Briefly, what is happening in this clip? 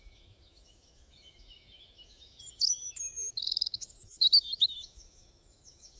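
Birds chirping and singing in three short bouts of quick high phrases, with quieter stretches between them.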